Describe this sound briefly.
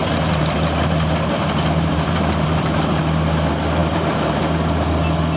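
Kubota rice combine harvester running: a steady diesel engine drone under the dense mechanical noise of its threshing and grain-handling machinery.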